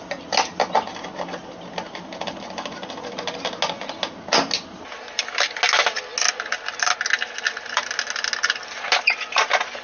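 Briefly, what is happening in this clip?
Irregular clicks, taps and light metallic knocks from a hand screwdriver working the screws of a solar street light's aluminium housing and the lamp being shifted on a metal bench, with a few sharper knocks standing out.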